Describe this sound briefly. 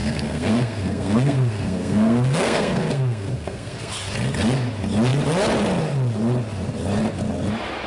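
Supercharged V12 in a Shelby Cobra-style roadster, parked and revved over and over.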